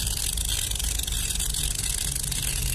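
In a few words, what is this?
aerosol can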